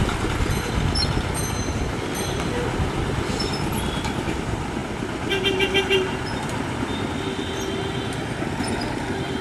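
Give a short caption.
Mixed road traffic of motorcycles, e-rickshaws and light trucks moving with a steady drone.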